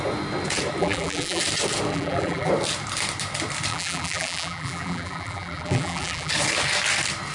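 Husks being torn off an ear of fresh sweet corn: crisp, crackly tearing rips in three bursts, about a second in, in the middle and near the end.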